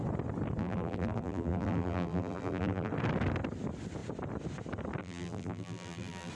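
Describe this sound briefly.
Wind buffeting the microphone in gusts, rising and falling throughout, over the wash of sea waves breaking on the shore.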